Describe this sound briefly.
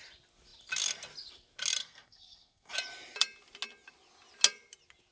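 Hand ratchet wrench clicking in short irregular runs as lug nuts are run down to draw a tight-fitting wheel spacer onto a tractor's wheel hub, with sharp metallic clinks of socket and tools in between.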